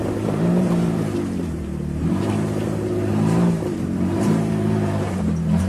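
Jeep Wrangler's engine revving up and down in repeated throttle blips, about four swells, as it crawls up a rock ledge.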